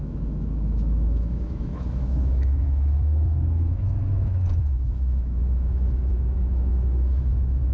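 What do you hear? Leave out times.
Car cabin noise.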